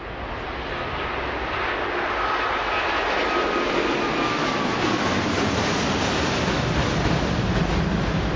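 Jet noise from an Airbus A350-1000's two Rolls-Royce Trent XWB turbofans as the airliner climbs steeply away. The sound grows louder over the first two seconds and then holds steady, with a whine that falls in pitch as the aircraft passes.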